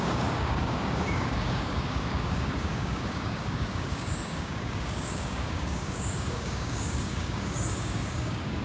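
Steady low rumble and hiss of a subway train receding into the distance along an elevated line, with no sharp sounds.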